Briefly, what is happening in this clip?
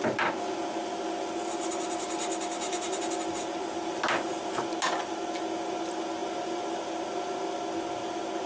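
A few sharp clicks and taps of small tools and a circuit board being handled on a workbench, spread through the stretch, over a steady electrical hum.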